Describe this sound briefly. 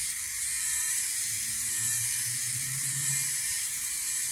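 MicroTouch Solo cordless beard trimmer running steadily as it is worked over beard hair, a high-pitched whir that is far from quiet. Its blades are failing to cut the beard.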